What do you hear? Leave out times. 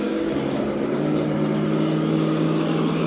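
Sense Innovations ESS One sound unit in an RC model tractor playing a simulated diesel engine through its small speaker.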